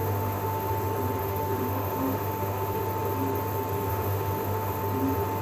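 Steady low hum with an even hiss and a faint thin whine. No distinct sounds from the hands working.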